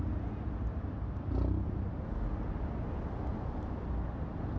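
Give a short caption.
Diesel engines of heavy lorries idling and creeping forward in a slow queue, a deep steady rumble, led by a classic Seddon lorry.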